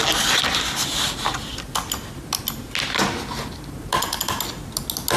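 Clicking of a wired USB computer mouse's buttons as it is handled and moved on a desk pad, with a soft rustle at first. The clicks come singly and scattered, with a quick run of them about four seconds in.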